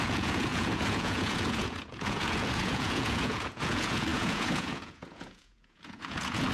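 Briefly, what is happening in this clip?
Plastic toy pistols clattering and rattling against each other and the walls of a clear plastic storage box as it is shaken, loud and dense, in several long bouts with short pauses between them.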